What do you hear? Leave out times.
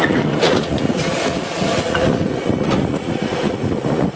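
Firewood production line machinery running steadily, with irregular knocks and clanks throughout.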